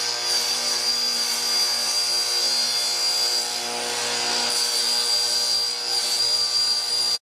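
Table saw running steadily with a high whine as it rips a thin 1-inch strip from 4 mm okoume plywood; the sound stops abruptly near the end.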